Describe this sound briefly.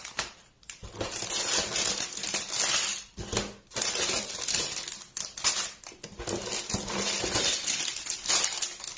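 Clear plastic bags of LEGO bricks being handled and crinkled, the loose bricks inside rattling, in irregular bursts.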